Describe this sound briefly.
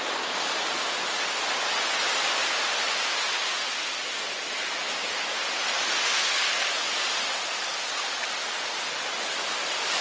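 Surf washing up a sandy beach.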